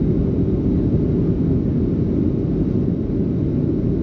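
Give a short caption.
Steady cabin noise of a Boeing 737 in flight: a deep, even rumble of engines and airflow heard from a window seat, with no sudden sounds.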